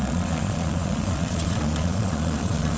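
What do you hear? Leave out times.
Heavy construction machinery running, a steady diesel engine rumble.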